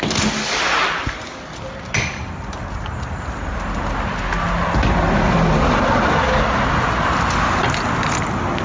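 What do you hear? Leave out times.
Brief metal jingling and a door click.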